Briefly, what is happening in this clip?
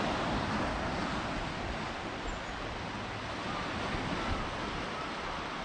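Steady wash of sea surf breaking on a rocky, pebbly shore.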